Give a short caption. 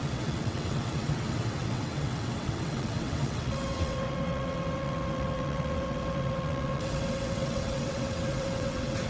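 Steady hum and whir of ice cream factory machinery around stainless mixing tanks whose agitators are stirring the chocolate mix, with a few steady whining tones.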